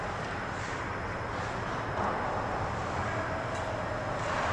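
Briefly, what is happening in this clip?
Ice hockey rink ambience: a steady rush of rink noise with faint clicks of sticks and skates and distant shouts from play at the far end.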